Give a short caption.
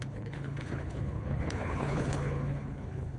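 Steady low rumble that swells and eases, with a few light clicks scattered through it.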